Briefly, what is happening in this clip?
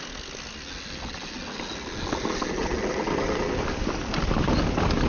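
Enduro mountain bike ridden down a rough trail: tyres rolling over dirt, rocks and roots, with a constant rattle and knocking of chain, suspension and frame.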